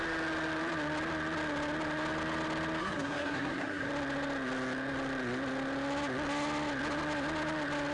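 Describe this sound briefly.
Pit bike engine heard onboard while lapping, running hard and loud. Its pitch sags and climbs back several times as the rider eases off and accelerates again.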